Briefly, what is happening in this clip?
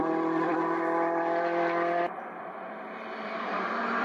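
Ford Fiesta R5 rally car's turbocharged 1.6-litre four-cylinder engine at full stage pace, revs climbing and dropping in steps through quick gear changes, with a few sharp cracks.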